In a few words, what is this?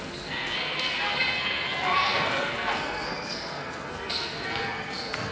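basketball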